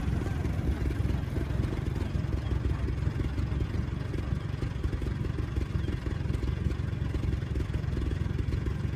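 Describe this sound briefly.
Antique farm tractor engines running steadily at travelling speed, a dense low rumble with no break.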